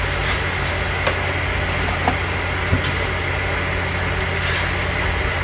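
A page of a large hardcover photobook being turned by hand: soft paper rustles and a few light taps over a steady low hum of room noise.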